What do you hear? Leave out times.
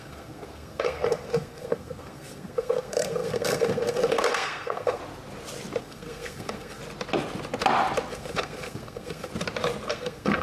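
Plastic clicks, knocks and scraping as the air filter housing cover on a Peugeot 408's engine is unbolted, worked loose and lifted off, exposing the old air filter. The noises come irregularly.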